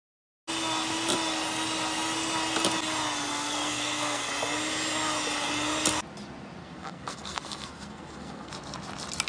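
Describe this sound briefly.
Electric stand mixer motor running with a steady whine as its beaters churn thick chocolate cookie dough in a stainless steel bowl.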